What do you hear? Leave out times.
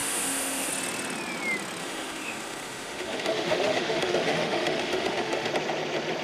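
Radio-controlled scale UH-1 Huey helicopter running steadily in a low hover.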